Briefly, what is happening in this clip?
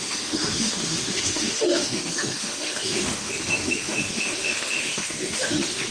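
Piglets feeding from a trough: a steady wet slurping and chomping.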